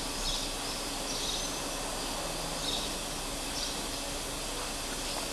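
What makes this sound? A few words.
makeup brush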